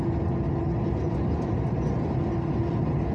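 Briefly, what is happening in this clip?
Truck cab interior while driving: steady engine and road rumble with a constant droning tone and a few faint light rattles.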